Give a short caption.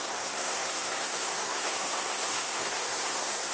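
Stream water rushing steadily, an even, continuous wash of flowing water.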